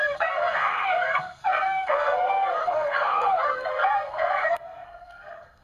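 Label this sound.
beagle pack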